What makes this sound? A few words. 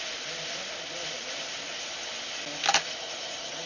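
room tone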